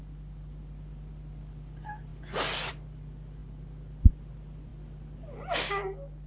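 A woman sobbing through the hand over her mouth, an acted cry: a sharp breathy sob about two seconds in, and a longer, pitched sob near the end. A single short knock falls between them.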